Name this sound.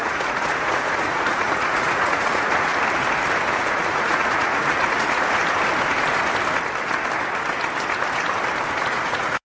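applause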